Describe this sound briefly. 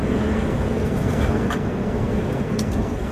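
Steady low rumble with a constant low hum, broken by a few light metallic clicks of tongs.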